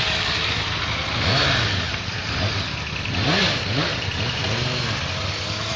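Motorcycle engines running in slow traffic, their pitch rising and falling with repeated revs; the loudest revs come about one and a half seconds in and again about three and a half seconds in.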